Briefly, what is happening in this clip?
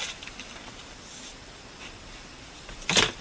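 Plastic sump pit lid being handled and set over the pit.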